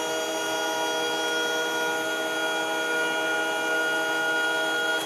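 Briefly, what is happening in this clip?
Compact dye-sublimation photo printer printing a card colour by colour: a steady motor whine as the paper is drawn through each pass.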